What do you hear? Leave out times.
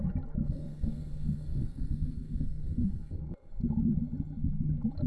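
Underwater pool ambience: a dense, irregular low rumbling of water as heard below the surface.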